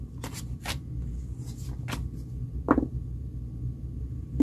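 Paper banknotes being handled and counted into a binder's cash envelope: a handful of short, crisp rustles and flicks of paper money.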